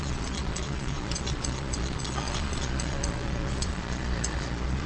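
Small irregular clicks and ticks as a cap is screwed by hand onto the drain valve of an oil filter adapter, over a steady low hum.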